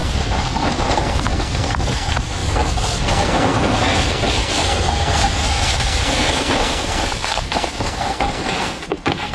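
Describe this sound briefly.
Wind buffeting a mouth-mounted GoPro during a snowboard descent, with the board's edges scraping over hard, tracked snow in repeated swells as it turns.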